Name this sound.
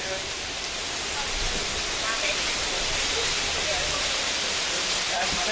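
outdoor ambience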